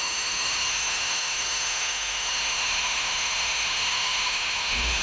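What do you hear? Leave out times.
Ultra-high-speed piercing burr spinning at about 330,000 rpm, a dental-style air-turbine handpiece, giving a steady high whine over a rush of air.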